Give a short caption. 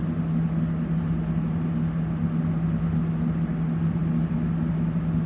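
Room tone: a steady low electrical or mechanical hum over a faint hiss.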